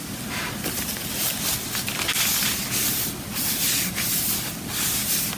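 A wadded pad rubbed and dabbed across glossy photo paper that is wet with alcohol ink, giving an uneven soft scratchy wiping, over a faint steady low hum.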